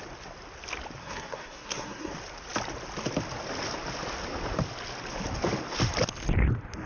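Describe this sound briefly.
River water rushing and splashing against a kayak's hull, heard from a camera on the bow deck: a steady rush broken by many short, irregular splashes.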